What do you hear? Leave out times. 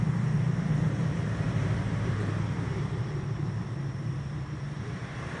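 A young male Oriental magpie-robin of the white-breasted form singing in quick, short, high whistled notes.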